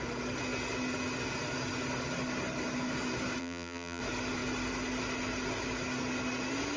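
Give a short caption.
Countertop blender running, blending ice, frozen fruit, yogurt, sherbet and apple juice into a smoothie.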